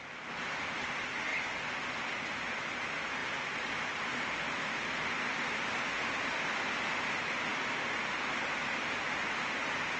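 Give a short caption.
Steady rain falling, an even hiss with drops splashing through the wire mesh of a wooden aviary.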